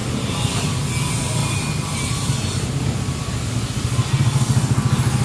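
Tracked excavator's diesel engine running steadily. About four seconds in, a rapid, even pounding joins it.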